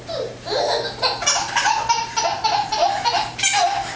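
Baby laughing in a quick run of short, even belly-laugh pulses, starting about a second in and stopping near the end.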